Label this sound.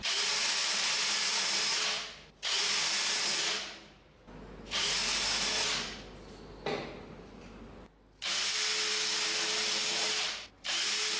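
drill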